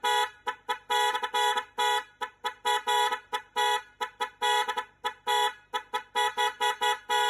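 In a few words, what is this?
vehicle horn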